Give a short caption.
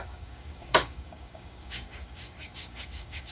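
Two light clicks.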